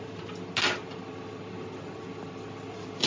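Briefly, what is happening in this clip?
Metal hand tools clinking and tapping against the Honda Super Cub C50's engine casing during disassembly.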